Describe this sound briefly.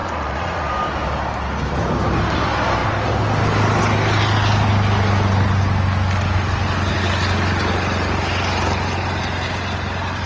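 A passing engine.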